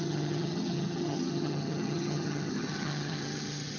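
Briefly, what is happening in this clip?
Competition pulling vehicle's engine running hard under full load, holding a steady, slightly wavering pitch.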